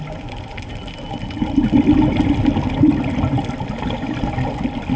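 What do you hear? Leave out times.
Scuba diver breathing through a regulator, heard underwater.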